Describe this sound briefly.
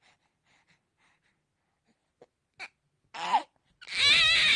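A baby's voice.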